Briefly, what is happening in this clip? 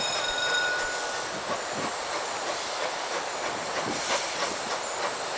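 Narrow-gauge steam locomotive running past with steam hissing.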